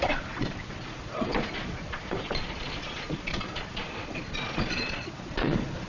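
Scattered light clicks and knocks, with one sharper, louder knock near the end.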